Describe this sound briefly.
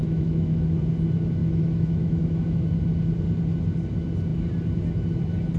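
Airliner engine noise heard inside the cabin: a steady drone with a humming tone.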